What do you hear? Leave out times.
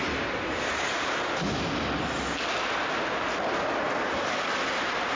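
Ice hockey being played in a rink: a steady rush of skates scraping the ice, with occasional knocks of sticks and puck.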